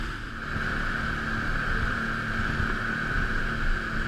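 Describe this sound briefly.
Boat's motor running steadily underway, with water rushing along the hull and wind on the microphone.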